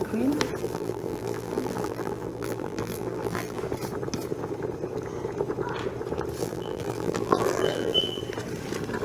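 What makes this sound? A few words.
stirring pot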